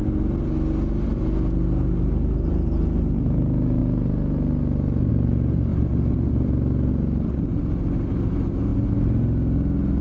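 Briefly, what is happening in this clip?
Suzuki V-Strom 650's V-twin engine running under way, its pitch rising and falling with the throttle and shifting in steps, as with gear changes.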